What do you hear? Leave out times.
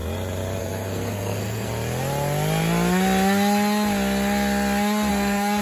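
Two-stroke chainsaw cutting through a fallen log. After a long quieter stretch.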